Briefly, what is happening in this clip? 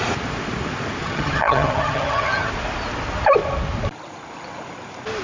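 Water rushing down a concrete spillway.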